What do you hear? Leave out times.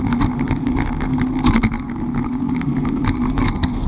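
Bicycle riding at speed: a steady rumble of road and wind noise with a low hum and frequent small clicks and rattles.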